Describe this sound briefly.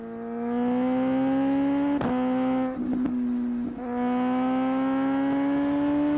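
Suzuki GSX-S1000 inline-four motorcycle engine running at high revs, its pitch slowly climbing and falling with the throttle. Several short sharp cracks break in along the way, the quickshifter bangs of full-throttle gear changes.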